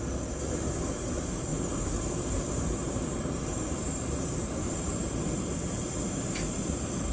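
Steady roar of a gas burner under a pan of simmering snails, with a high, steady insect buzz over it.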